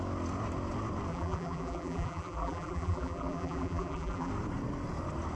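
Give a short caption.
Dirt bike engine running as it is ridden over a rocky trail, the engine note rising and falling with the throttle.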